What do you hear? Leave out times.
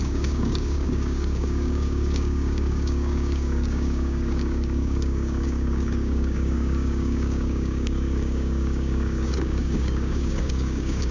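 Aprilia Storm scooter's engine running steadily while riding, its hum holding an even pitch, over a strong steady wind rumble on the microphone.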